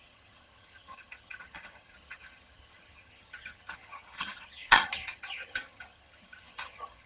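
Scattered small clicks and taps of wires and plastic miniature circuit breakers being handled in an MCB box, with one sharper, louder click about five seconds in.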